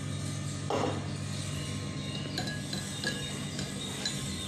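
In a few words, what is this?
spoon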